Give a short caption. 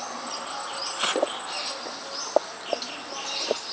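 Many birds chirping and calling, with an insect's steady high-pitched whine that breaks into short trills now and then.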